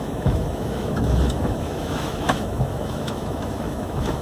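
Toyota Fortuner's 2.8-litre four-cylinder turbodiesel running at low, near-idle revs as the SUV crawls over off-road terrain, heard from inside the cabin as a steady low rumble. A few faint knocks come through it.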